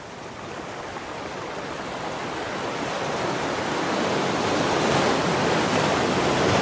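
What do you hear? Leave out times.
Ocean surf breaking and washing up a sandy beach. The sound swells and ebbs with the waves.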